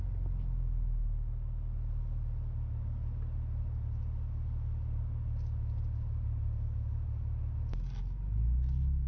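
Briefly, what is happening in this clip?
Toyota pickup running at low speed, heard from inside the cab as a steady low rumble while reversing.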